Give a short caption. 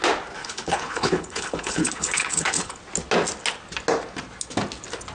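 Footsteps climbing bare wooden stairs.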